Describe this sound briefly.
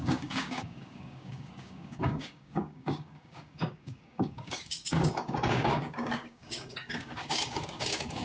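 Irregular clattering knocks, clicks and rattles of hand work on a car's damaged rear end: plastic trim and tail-light parts being pried and pulled off, and a steel bar with a chain worked against the rear bumper beam.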